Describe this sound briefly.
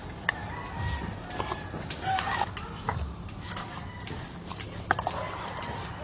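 Buko salad being mixed by hand in a stainless steel bowl: wet stirring and squishing of the coconut and fruit, with a few sharp clicks against the metal bowl.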